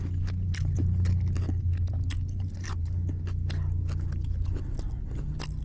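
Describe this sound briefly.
Close-miked chewing of a mouthful of deep-fried striped bass, rice and cucumber: many quick wet clicks and crunches.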